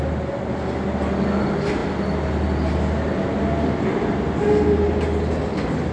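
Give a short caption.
New York City subway work train pulling out of the station: the steady rumble and rattle of its motor car and flatcars rolling over the rails, with a slowly rising whine and occasional sharp clanks. It fades as the train recedes into the tunnel.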